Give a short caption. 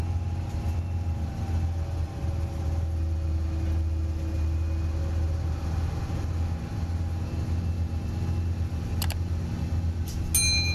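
Coach bus engine and running noise heard from inside the passenger cabin: a steady low rumble, with engine tones that rise and fall several times as the bus speeds up and slows.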